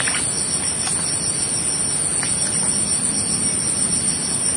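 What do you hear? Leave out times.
Steady high-pitched insect drone, with a few faint, soft ticks and rustles scattered through it.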